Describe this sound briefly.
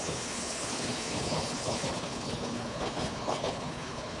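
N700-series Shinkansen train accelerating out of the station past the platform: a steady running rumble and hum, with wheels clicking over rail joints more and more often as it speeds up, and two swells of hiss.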